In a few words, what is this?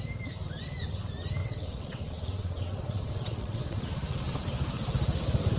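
chirping calls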